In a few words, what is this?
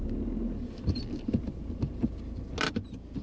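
car engine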